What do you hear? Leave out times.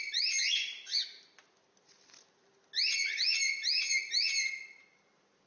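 Male cockatiel giving its mating call.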